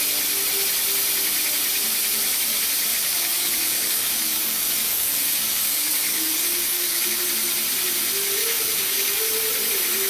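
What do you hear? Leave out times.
Compressed-air blow gun hissing steadily at the cutting tool of a CNC lathe while the spindle turns a steel part.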